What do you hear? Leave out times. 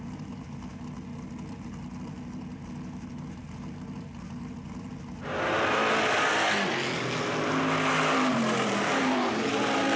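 Supermodified race car engines running loud.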